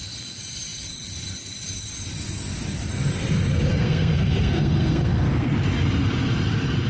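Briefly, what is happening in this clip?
Freight train of empty stake wagons rolling past on the rails.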